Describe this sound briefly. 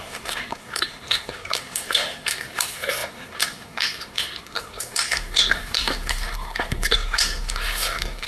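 Close-up chewing and crunching of fried snacks eaten by hand, with many sharp, irregular crunches and wet mouth sounds.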